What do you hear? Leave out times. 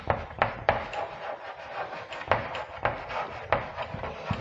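Chalk tapping and scraping on a chalkboard as words are written by hand: a string of short, sharp strokes and ticks.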